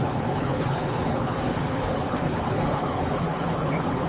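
Enclosed 3D printer running mid-print: a steady mechanical whir of its fans and motors as the print head moves.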